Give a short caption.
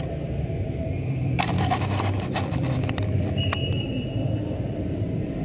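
Steady low rumble of a large indoor soccer arena.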